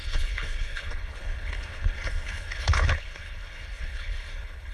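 Ice hockey player's on-ice sounds heard from his own body-worn camera: skate blades scraping the ice and the stick tapping the puck in quick clicks, with one loud crack about three seconds in. Under it runs a steady rumble of wind on the microphone from skating.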